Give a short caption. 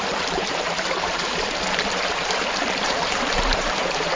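Shallow creek flowing over rocks: a steady rush of running water.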